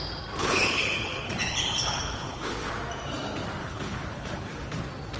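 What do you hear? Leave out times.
Squash rally: the ball cracks off rackets and the court walls again and again.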